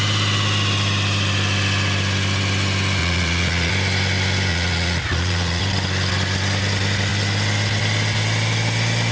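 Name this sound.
truck burnout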